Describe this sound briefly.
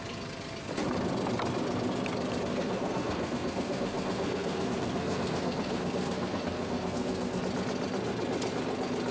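Small fishing boat's engine running steadily.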